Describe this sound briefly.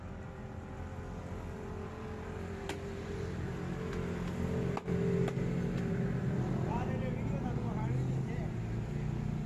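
Steady low motor-like rumble that grows slowly louder, with faint voices in the background and a few sharp knocks.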